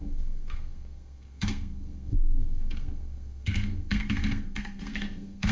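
Typing on a computer keyboard: scattered single keystrokes, then a quick run of several a little under four seconds in.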